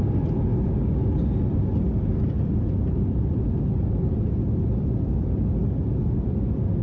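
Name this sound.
jet engine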